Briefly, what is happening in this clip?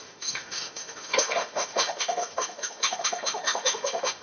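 Wire whisk beating egg-yolk sabayon in a stainless steel bowl over a double boiler.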